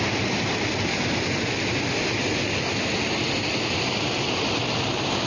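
Waterfall: falling water rushing steadily, an even noise with no breaks.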